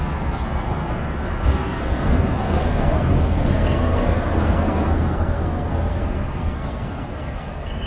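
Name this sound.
road traffic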